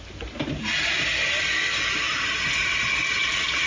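Kitchen faucet turned on about a second in, water running steadily into the sink, after a couple of light knocks.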